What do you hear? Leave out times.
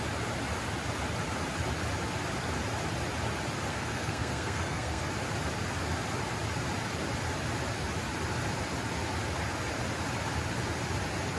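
Water pouring steadily over a stepped river weir, an even rushing noise.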